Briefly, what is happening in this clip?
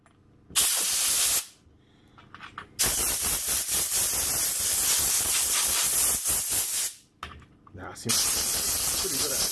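Compressed-air blow gun blasting through a pleated paper air filter element to blow the dust out, in four bursts of hiss: two short ones.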